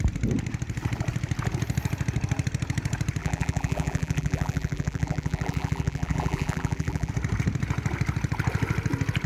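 A small engine running steadily with a fast, even thumping beat, with one sharp knock right at the start.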